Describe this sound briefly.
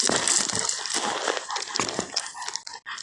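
Irregular rustling and crackling of footsteps moving through grass and brush.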